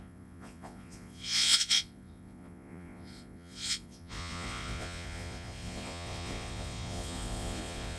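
Two short scratchy noises, then steady low wind rumble on the microphone; near the end a plastic water-bottle cap cracks as it is twisted open.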